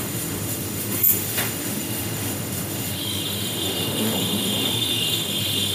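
Pen scratching on paper as a diagram is drawn and an electrode shape is hatched in with short strokes. A faint, steady high-pitched tone joins in the background about halfway through.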